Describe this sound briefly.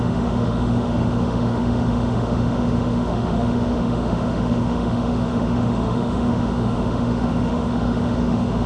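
Steady low machine hum at a constant pitch, unchanging throughout, with no birdsong.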